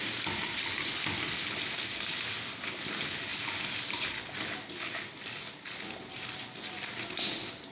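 A gloved hand squeezing and mixing a wet batter of grated zucchini, carrot, herbs, white cheese, egg and flour in a stainless steel bowl: a steady wet squishing and crackling, with a sharp click near the end.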